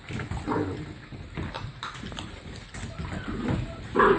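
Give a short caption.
Seven-week-old puppies making a few short calls while chewing raw chicken backs.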